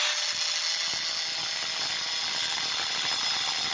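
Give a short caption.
Makita angle grinder with a diamond wheel cutting through a stone paving tile: a steady, loud motor whine over the hiss of the wheel grinding the stone.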